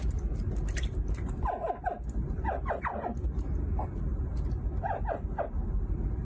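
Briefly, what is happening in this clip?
Hatchling crocodiles chirping: short, high calls that bend in pitch, coming in small clusters several times, over a steady low hum.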